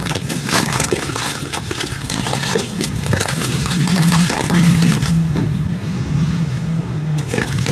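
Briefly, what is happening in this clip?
Hands crumbling a gritty, water-soaked sand-cement block over a bucket of water: crackling crunches as it breaks, with crumbs splashing and trickling into the water.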